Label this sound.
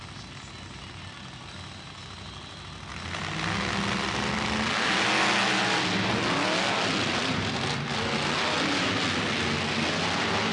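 monster truck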